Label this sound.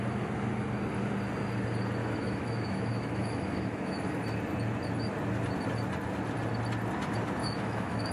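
tank engine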